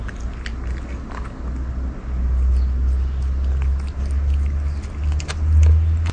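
Tabby cat chewing wet food from a dish right at the microphone: a string of small wet clicks and smacks. Under it a low rumble swells from about one and a half seconds in, peaks, and stops abruptly near the end.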